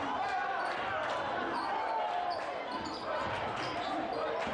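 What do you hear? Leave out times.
Basketball dribbled and bouncing on a gym's hardwood floor during live play, with many short knocks, over a steady din of indistinct voices from players and crowd echoing in the large hall.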